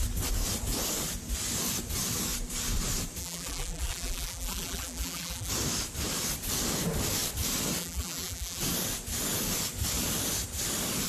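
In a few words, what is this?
spray gun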